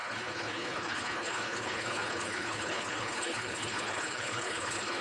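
Metal lathe running under power with its open change-gear train turning, the gears meshing in a steady mechanical whir over a low motor hum. This is a trial run of the reconfigured gear train with an extra idler gear fitted, and the gears mesh properly.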